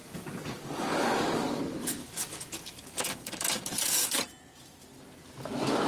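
Metal cutlery clattering and clinking in a kitchen drawer as someone rummages through it. The sharp rattles come in a run from about two to four seconds in, with duller sliding or rubbing sounds before them and again near the end.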